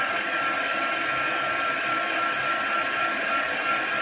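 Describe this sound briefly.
Pink handheld craft heat tool blowing hot air, its fan running steadily with a constant high whine over the rushing air, drying freshly stamped ink on a painted journal page.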